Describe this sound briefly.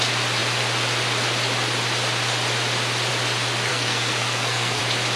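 Steady rain pattering on a porch roof, an even hiss with no changes, over a steady low hum.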